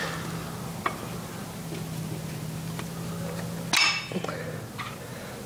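A single sharp metallic clink with a short ring about three and a half seconds in, with a few faint clicks around it. These are the steel cross pin and carrier of a Ford 8.8 Traction-Lok differential knocking together as the pin is worked into place by hand.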